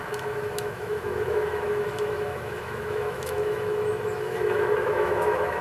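Vibratory plate compactor's small petrol engine running with a steady drone as it tamps a fresh asphalt patch, a little louder in the last couple of seconds.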